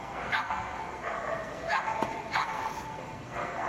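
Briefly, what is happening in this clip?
Dogs barking at a dog show: about eight short, sharp barks at irregular intervals over a steady background murmur.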